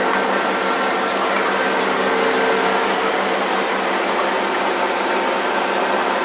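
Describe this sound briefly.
Steady background of aquarium water bubbling and running, with a faint hum of equipment.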